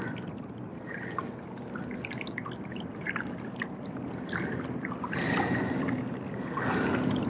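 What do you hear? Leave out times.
Water lapping against the plastic hull of a pedal-drive fishing kayak, with scattered small clicks and knocks from the boat.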